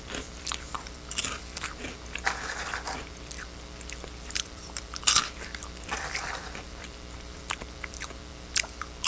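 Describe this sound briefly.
Close-miked crunching and chewing of small fish-shaped crackers.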